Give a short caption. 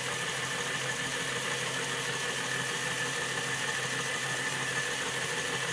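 Hornby model of a Princess Coronation Class steam locomotive running flat out on a rolling road: the electric motor and gears give a steady whir, with a thin high whine, while the driving wheels spin on the rollers.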